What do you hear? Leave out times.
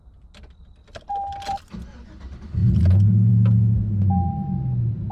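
Pickup truck's door handle clicks and keys jangle.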